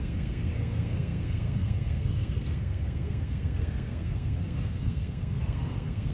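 Outdoor ambience dominated by a steady low rumble, with a faint high chirp or two.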